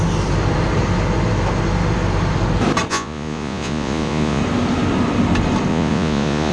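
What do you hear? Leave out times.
Fire engine's diesel engine running steadily at close range, a loud, low drone.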